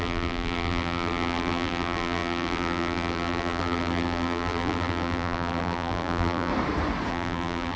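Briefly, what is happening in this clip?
City street traffic.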